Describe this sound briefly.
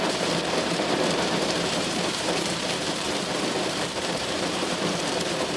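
Steady rain falling on a car's roof and windshield, heard from inside the cabin as an even hiss.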